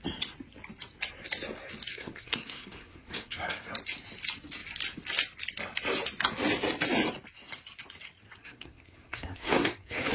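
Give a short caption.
Close-up eating sounds: noodles slurped in irregular bursts, with chewing and mouth smacking.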